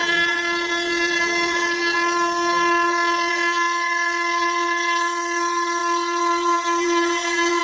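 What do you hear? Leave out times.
Train horn sounding in one long, loud, unbroken blast at a steady pitch.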